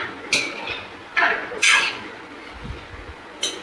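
Metal spoon clinking and scraping against a stainless-steel kadai while chopped tomatoes are stirred, in four short strokes, the loudest about two seconds in.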